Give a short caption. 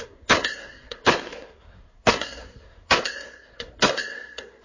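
Glock 41 .45 ACP pistol firing.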